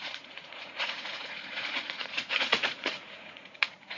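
Plastic packaging crinkling and rustling as it is handled, with scattered clicks and a sharp click near the end.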